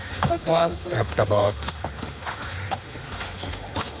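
Metal chains and fittings on a horse's bridle and tack jingling and clinking as the horse shifts and steps while a rider mounts.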